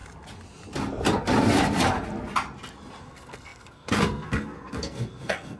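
Sheet metal of a Carrier package unit scraping and clunking as the blower assembly is worked loose inside the cabinet. There is a long rough scrape about a second in, another shorter one near four seconds, a few light clicks, and a sharp knock at the end.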